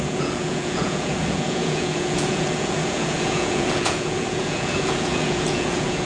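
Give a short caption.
Inside a car of Düsseldorf Airport's suspended people mover (SkyTrain) while it is moving: a steady running rumble with a constant hum.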